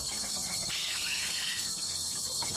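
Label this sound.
hum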